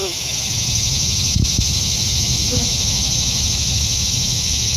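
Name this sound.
insects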